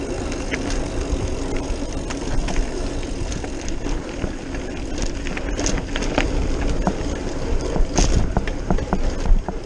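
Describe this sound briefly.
Trek Marlin 5 hardtail mountain bike descending a dirt fire road at speed: a steady rumble of knobby tyres on packed dirt and gravel, mixed with wind rushing over the microphone. Scattered sharp clicks and rattles come from the bike jolting over bumps.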